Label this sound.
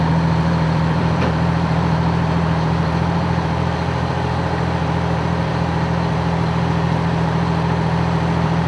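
engine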